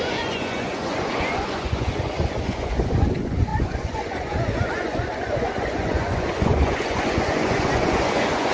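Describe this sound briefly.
Sea surf breaking and washing up the beach, with wind buffeting the microphone.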